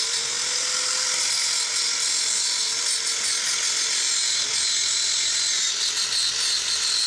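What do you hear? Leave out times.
Angle grinder grinding a steel pipe, its motor whine wavering under load.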